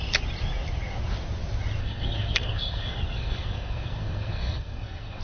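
Outdoor ambience: faint bird calls over a steady low rumble, with a couple of brief sharp clicks.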